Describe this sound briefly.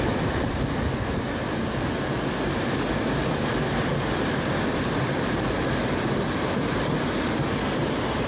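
Muddy floodwater rushing through a concrete channel and churning where it pours out from under a bridge.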